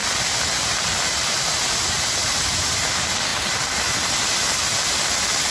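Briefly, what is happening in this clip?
Flood water rushing through a dam's raised spillway gates.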